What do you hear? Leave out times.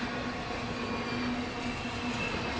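Double-stack intermodal freight cars rolling past at trackside, steel wheels clattering on the rails over a steady low hum.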